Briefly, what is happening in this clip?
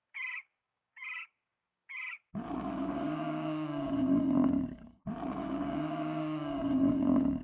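A run of different animal calls.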